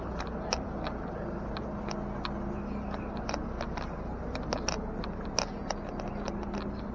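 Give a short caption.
Handling noise from a body-worn camera as its wearer walks across stone paving: scattered, irregular clicks and scuffs over a steady low background hum.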